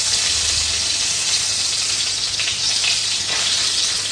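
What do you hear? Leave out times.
Flour-coated chicken breast pieces shallow-frying in oil in a frying pan.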